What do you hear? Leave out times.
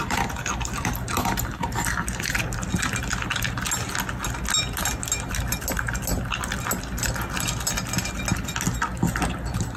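A Shiba Inu eating dry kibble from a slow-feeder bowl: a run of quiet, irregular crunches and clicks as it chews.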